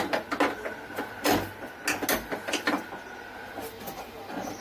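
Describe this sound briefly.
Metal hand tool clicking, scraping and knocking against the gas hob's pipe fitting under the kitchen slab as the loose hose joint is worked on and tightened.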